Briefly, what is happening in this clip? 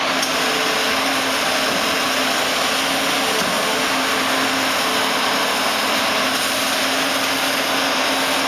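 Tracked hydraulic excavator working a house demolition: steady engine and hydraulic noise with a hum that shifts in pitch as the load changes, and a couple of sharp knocks from breaking debris.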